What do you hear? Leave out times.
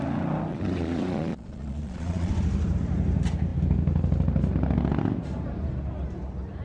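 Harley-Davidson V-twin motorcycle engines running.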